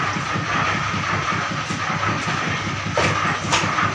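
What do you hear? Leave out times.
Steady mechanical rattling and hum.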